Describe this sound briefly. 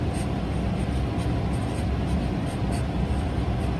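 Felt-tip marker writing on paper in short, irregular strokes, over a steady low hum.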